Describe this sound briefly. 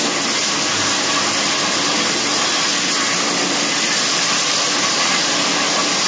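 Steady hiss of a high-pressure jet-pump water spray washing the cooling coil of a split AC indoor unit, the water spattering into a plastic service bag.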